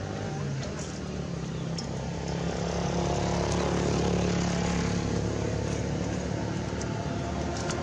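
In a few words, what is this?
vehicle engine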